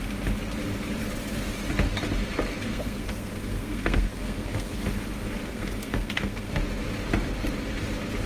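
Chopped onion sizzling as it fries and slowly browns in a frying pan, stirred with a wooden spatula that knocks and scrapes against the pan now and then.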